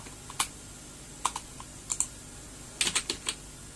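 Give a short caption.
Computer keyboard keys tapped in short, irregular clusters, single shortcut-key presses rather than continuous typing, over a steady low hum.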